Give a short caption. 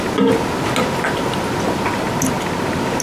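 Small fly-tying scissors snipping stray hackle fibres at the head of a fly: a series of faint, sharp snips and clicks, about eight in all.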